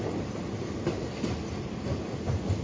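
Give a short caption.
Passenger train coach running along the track, heard from the open doorway: a steady rumble of wheels on rail with sharp clicks as the wheels cross rail joints.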